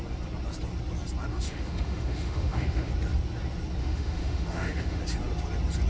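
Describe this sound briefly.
Steady low rumble of a coach bus on the move, heard from inside the passenger cabin, with a man talking over it.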